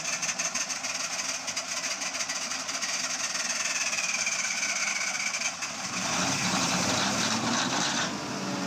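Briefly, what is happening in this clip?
Cummins diesel generator set cold-starting.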